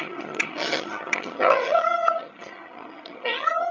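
Kitten meowing twice, two drawn-out meows, the second rising in pitch near the end.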